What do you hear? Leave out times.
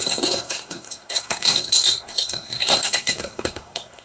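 Small plastic exhaust-fan parts being handled: irregular clicks, taps and scraping of plastic.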